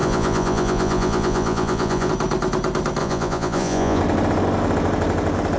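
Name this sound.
kart engine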